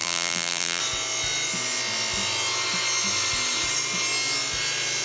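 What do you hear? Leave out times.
Table saw ripping a wood board on a bevel cut. The blade cuts through the wood with a steady, loud cutting noise over the motor's low hum.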